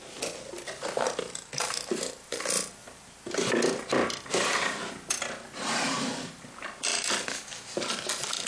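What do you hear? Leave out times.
Someone rummaging through a bedside-table drawer: irregular small clicks, knocks and rustles of objects being moved about.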